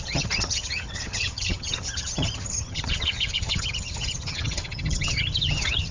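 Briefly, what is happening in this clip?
Small birds chirping and twittering continuously, over footsteps of gumboots on a wet gravel road. A steady low rumble runs underneath.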